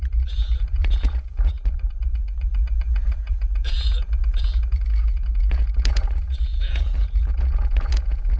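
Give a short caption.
Wind rumbling on the microphone of a handlebar-mounted camera on a moving bicycle, with scattered knocks and rattles from the bike over rough ground.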